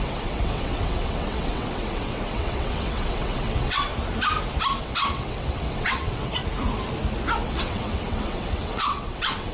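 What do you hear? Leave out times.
Puppies yipping and barking as they play-fight.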